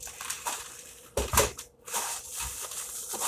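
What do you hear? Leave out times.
Clear plastic packaging crinkling as it is handled.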